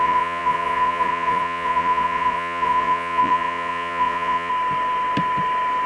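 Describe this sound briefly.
Cobra UK75ST CB radio's speaker playing a steady test tone from a signal generator over receiver hiss, as it picks up a weak 0.6-microvolt test signal with the squelch open during receive alignment.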